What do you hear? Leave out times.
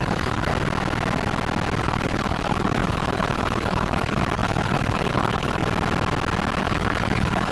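Helicopter in flight, heard from inside the cabin: a steady, loud drone of engine and rotor noise that does not change.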